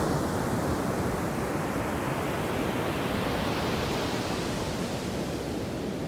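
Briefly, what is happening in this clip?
Pacific Ocean surf breaking and washing up the beach.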